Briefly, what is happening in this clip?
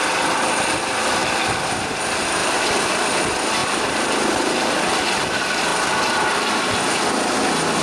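Eurocopter EC135 helicopter taking off and climbing away.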